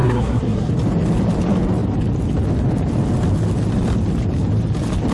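Inside the cabin of a Subaru WRX STI (VAB) under way: steady drone of its EJ20 turbocharged flat-four engine mixed with road and drivetrain noise.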